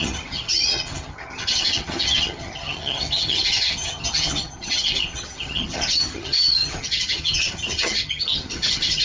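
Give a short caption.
Small caged finches calling with many short, high chirps, mixed with brief fluttering of wings.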